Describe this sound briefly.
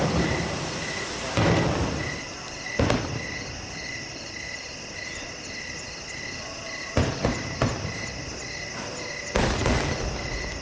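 Distant aerial fireworks bursting.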